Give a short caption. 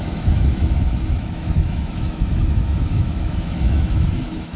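Yanmar 70GV rice combine harvester cutting and threshing: its diesel engine and threshing machinery make a steady, loud drone with a constant low hum.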